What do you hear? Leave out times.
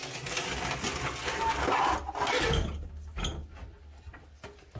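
Crunching and rustling of dry leaves and debris underfoot.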